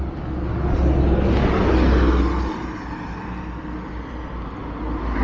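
Road traffic: a car passing close by, swelling to its loudest about one and a half seconds in and fading, then another vehicle approaching near the end.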